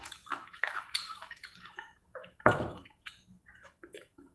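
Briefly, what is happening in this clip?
Close-miked eating of chicken noodles.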